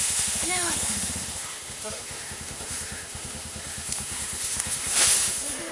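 Outdoor background noise: a steady hiss with a low, rapid throbbing underneath. A person's voice is heard briefly about a second in, and a louder rush of noise comes near the end.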